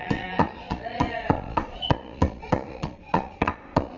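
Wooden pestle pounding garlic and chilies in a wooden mortar, a steady rhythm of knocks about three a second.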